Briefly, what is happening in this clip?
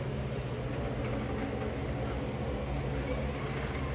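Metra commuter train of bilevel gallery cars rolling past with a steady low drone and the rumble of wheels on rail.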